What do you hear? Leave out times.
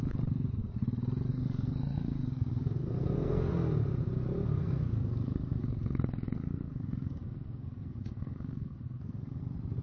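Honda XRM underbone motorcycle's small single-cylinder four-stroke engine running at low revs on a rough trail, its pitch rising and falling with the throttle, with rattling and scraping from the bike over the rocky ground.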